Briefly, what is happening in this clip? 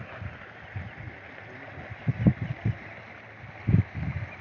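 Steady rush of flowing water.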